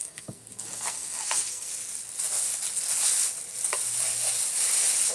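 Clear plastic bag crinkling and rustling as it is handled, starting about half a second in, with a few small clicks.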